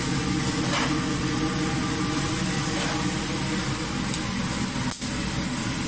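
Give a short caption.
Marinated beef steaks sizzling on hot grill grates over a steady low hum, with a few light clicks and knocks scattered through.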